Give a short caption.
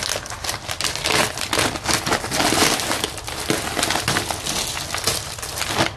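Packaging of a multi-skein bag of yarn crinkling irregularly as it is opened and a skein is pulled out by hand.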